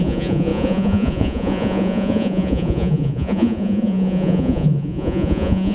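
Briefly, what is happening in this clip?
Rally car engine heard from inside the cabin, its pitch climbing through the gears and dropping sharply on lifts and downshifts, over and over through the bends.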